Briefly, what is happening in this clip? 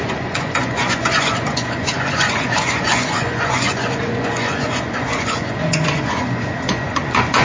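A wire whisk beating mashed potatoes in a metal pot: continuous small metal clinks and scraping against the pot.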